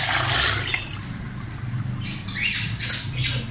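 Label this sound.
pouring water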